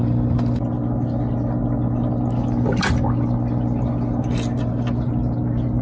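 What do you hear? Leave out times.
Aquarium filter running with a steady electrical hum and faint dripping water. Scattered small clicks.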